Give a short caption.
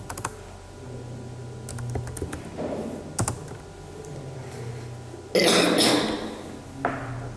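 Typing on a computer keyboard: scattered keystrokes.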